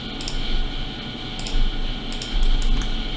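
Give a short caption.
Computer mouse clicking: a few separate clicks.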